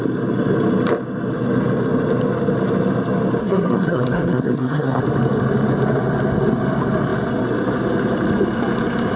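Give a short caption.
Steady motor drone with a low hum, a boat engine heard through the water, broken by sudden cuts a few times.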